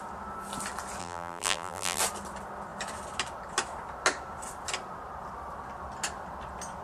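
Scattered light clicks and knocks of hands taking hold of a chainsaw and settling it on a table, over a faint steady hum. The chainsaw's engine is not running.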